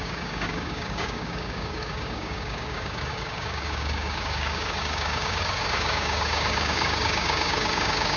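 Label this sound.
diesel truck engine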